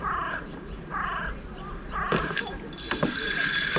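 A bird calls twice. About two seconds in, sharp clicks give way to a steady whirr from a spinning reel on a feeder rod as a hooked fish is played in.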